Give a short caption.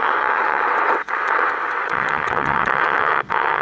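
Johnson Messenger 130A CB radio receiving on an open channel: loud steady static hiss from its speaker with scattered crackles. The hiss cuts out briefly a few times.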